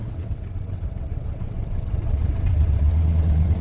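1926 Ford Model T's four-cylinder flathead engine running as the car drives along, growing louder about two and a half seconds in.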